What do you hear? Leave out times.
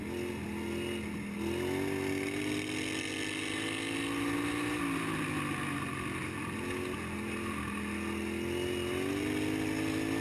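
Racing lawn mower's engine running hard.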